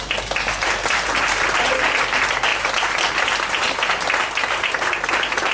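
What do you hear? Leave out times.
Audience applauding.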